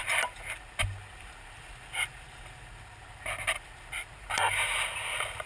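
Water sloshing and splashing around a shark held in a sling at the boat's side, with a few sharp knocks, the loudest about four and a half seconds in.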